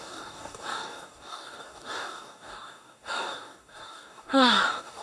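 A man breathing hard, with a noisy breath about once a second while walking. The loudest breath, near the end, has a falling pitch like a sigh.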